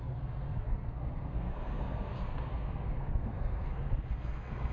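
Wind buffeting the microphone, an uneven low rumble, with a car's engine under it as the car runs a cone course in the distance.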